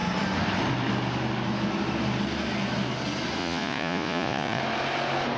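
Monster truck's supercharged V8 engine running under throttle as the truck drives across a dirt arena floor, its pitch rising and falling.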